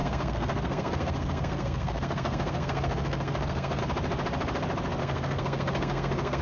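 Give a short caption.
Helicopter in flight: steady engine and rotor noise with a rapid, even chop from the blades.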